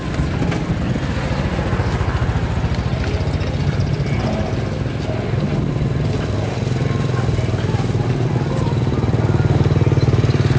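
Motorcycle engine running: a steady low hum with a fast, even beat that grows louder near the end.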